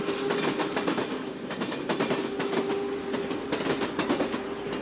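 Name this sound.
steam locomotive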